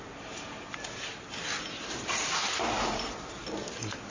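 Chain of clamp links clicking and sliding as it is fed by hand onto a sprocket, with one louder rattling scrape about two and a half seconds in and a few small clicks near the end.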